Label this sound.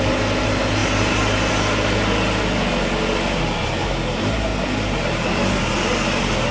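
SUV engine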